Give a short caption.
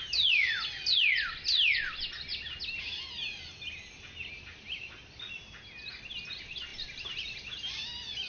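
Birdsong chorus: many birds chirping densely, with two runs of three or four loud whistles that each fall sharply in pitch.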